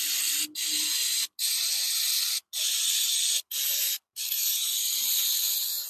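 Aerosol brake cleaner sprayed in about six hissing bursts with short pauses between them, the last burst the longest. The bolts are being degreased so they can take thread locker.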